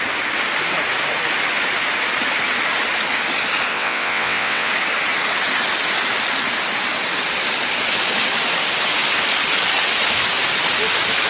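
Small mountain waterfall cascading over rocks: a steady, loud rush of falling and splashing water, with the camera held close to it.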